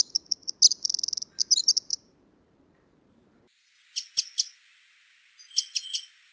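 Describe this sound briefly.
Pacific wren singing.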